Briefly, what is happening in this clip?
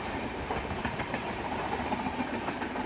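A WAP7 electric locomotive and its AC double-decker express coaches passing at speed.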